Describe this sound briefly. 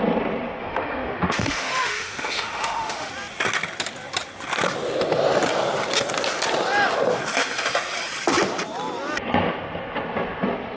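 Skateboard rolling on concrete ramps, with a number of sharp clacks and slaps of the deck and wheels hitting the ground scattered through.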